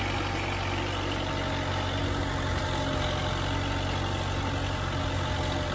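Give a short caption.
Kubota MU4501 tractor's four-cylinder diesel engine running steadily as the tractor pulls an implement across tilled ground.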